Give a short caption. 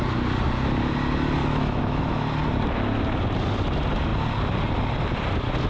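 Adventure motorcycle's engine running as it is ridden down a dirt trail, heard from on board.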